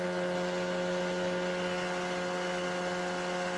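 Boat outboard motor running steadily at planing speed, one even drone that holds its pitch.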